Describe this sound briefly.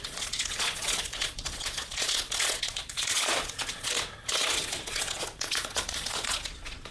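Foil wrapper of a baseball card pack being torn open and crinkled by hand.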